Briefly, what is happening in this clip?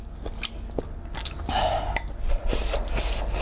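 Close-miked eating of noodles and tripe in spicy broth: repeated wet slurps and chewing, over a steady low hum.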